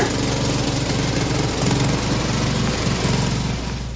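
Small riding lawn tractor engine running steadily, fading out near the end.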